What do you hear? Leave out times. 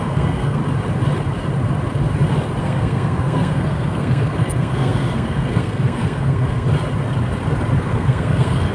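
Steady drone of a car driving at highway speed, heard from inside the cabin: engine and tyre noise on asphalt.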